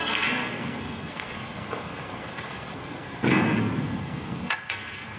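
Snooker balls striking: two sharp, ringing clicks a fraction of a second apart, shortly after a brief rush of noise about three seconds in.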